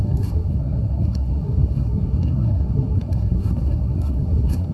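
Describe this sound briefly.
Inside the cab of a moving semi-truck, the low rumble of the truck on the road, with scattered sharp taps of a knife chopping tomatoes on a wooden cutting board.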